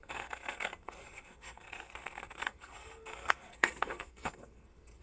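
Scissors cutting along the edge of a sheet of paper: an irregular run of snips with paper rustle, a few a second, the sharpest snip a little past three and a half seconds in, and the cutting tailing off near the end.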